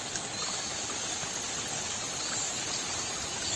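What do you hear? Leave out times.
Forest ambience: a steady soft hiss with short, high chirps scattered all through, and an occasional faint tick.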